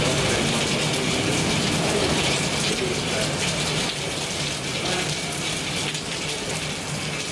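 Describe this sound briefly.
Heavy thunderstorm rain pouring down as a dense, steady hiss, shifting abruptly in level a few times.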